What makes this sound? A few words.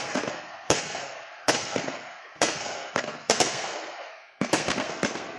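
fireworks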